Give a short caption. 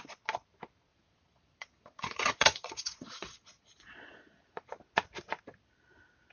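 Paper being handled and rustled.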